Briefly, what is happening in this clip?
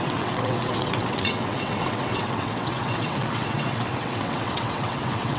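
Steady rain falling, an even hiss of water.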